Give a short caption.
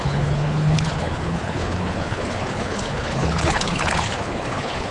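Steady rush of a flowing creek around the angler's legs.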